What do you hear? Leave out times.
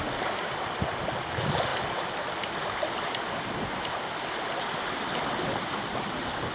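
Steady rainforest ambience, an even hiss, with a few faint clicks and knocks scattered through it.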